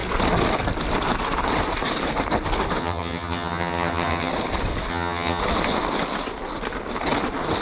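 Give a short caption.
Mountain bike descending a rough, wet trail, heard through an action camera's microphone: loud wind rush buffeting the mic, mixed with tyre noise and rattling over the bumpy ground.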